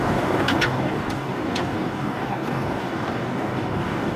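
Car interior noise while driving on a gravel road: steady engine and tyre rumble with gravel crackling under the tyres and a few sharp ticks about a second in.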